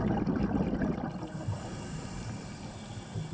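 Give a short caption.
Scuba diver breathing through a regulator underwater. Each inhale is a hiss from the regulator, and each exhale is a louder rush of bubbles from the exhaust. The two take turns in a slow, regular rhythm, about four full breaths.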